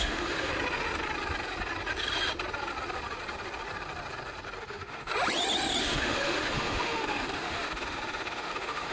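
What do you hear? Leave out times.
Remote-control car's motor and drivetrain whining as it drives on asphalt, the pitch rising and falling with speed, over tyre and road noise.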